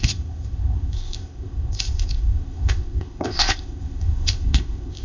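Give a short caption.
Handling noise of die-cast toy cars: a series of light, scattered clicks and scrapes as the small cars are picked up and set down on a display stand.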